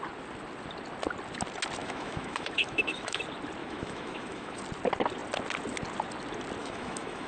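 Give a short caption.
Scattered light clicks and knocks from painting materials being handled, over a steady hiss.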